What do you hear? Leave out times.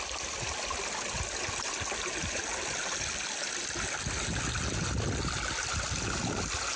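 Small shallow mountain stream trickling over rocks, a steady even hiss.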